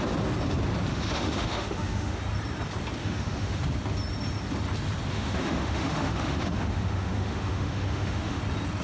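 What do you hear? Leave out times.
Komatsu PC450 hydraulic excavator's diesel engine running steadily under load as it digs, with several bursts of rock scraping and clattering as the bucket tears into broken rock and dumps it into a truck.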